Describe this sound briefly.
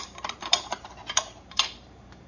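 Scattered metallic clicks and taps of hand tools and parts handled while a motorcycle's shift linkage and footpeg bracket are refitted.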